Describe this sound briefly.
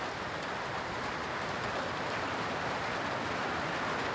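Steady rain falling on tree and shrub leaves, a dense even patter that grows gradually louder.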